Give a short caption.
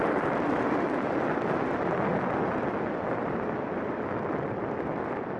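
Ski-Doo Renegade Adrenaline 800 E-TEC snowmobile's two-stroke twin running hard along a snowy trail, heard from on board. The engine note swells and eases with the throttle.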